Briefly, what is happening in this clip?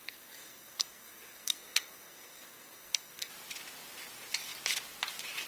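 Origami paper gun being handled and reloaded by hand: scattered crisp clicks and crinkles of stiff folded paper, irregular.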